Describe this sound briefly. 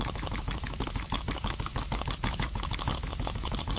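Small electric motor spinning a miniature concrete-mixer drum full of wet concrete, running steadily with a fast, even rattle.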